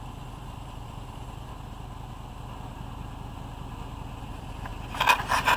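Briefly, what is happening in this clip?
Steady low background hum.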